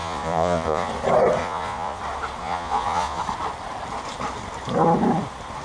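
Dogs vocalizing during pack play: a cluster of short barks and whines about half a second in, and another short outburst about four and a half seconds in.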